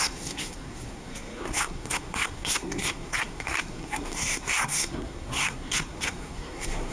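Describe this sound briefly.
Emery-board nail file rasping in runs of short, quick strokes, filing off the overhanging end of a nail polish strip at the fingertip.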